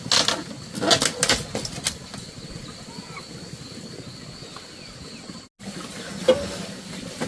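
Woven bamboo door panel being pushed aside, with a few sharp clacks and rattles of bamboo knocking on bamboo in the first two seconds. Then near quiet with a faint steady high tone.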